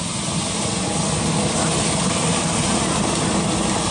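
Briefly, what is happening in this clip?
Steady street-stall and traffic background noise.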